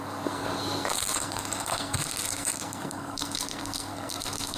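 Trading cards being handled on a table: faint rustling and light clicks of card stock, starting about a second in and coming in short, scattered rustles.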